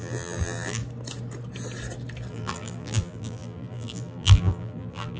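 Close-up eating of king crab: biting and chewing, with small clicks and crackles as the shell is picked apart, and one louder knock near the end.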